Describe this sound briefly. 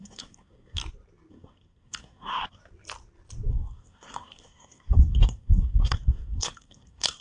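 Close-miked chewing of soft steamed momos (dumplings): moist mouth sounds and small clicks in uneven bouts, with short pauses between mouthfuls.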